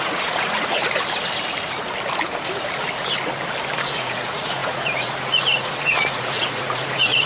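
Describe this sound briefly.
Steady trickling and running water at a small cement garden pond, with short high chirping trills now and then.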